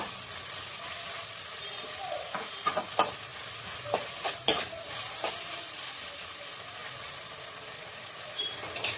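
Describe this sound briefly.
Onions, tomatoes, green chillies and ginger paste frying in an aluminium kadai: a steady sizzle under the irregular scrape and clink of a metal spatula stirring against the pan.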